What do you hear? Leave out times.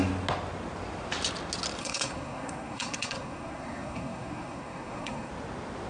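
Shot from a Kaiser traditional bow.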